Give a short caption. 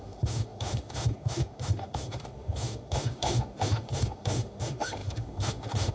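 Julienne peeler scraping down a peeled green papaya, shaving it into long shreds.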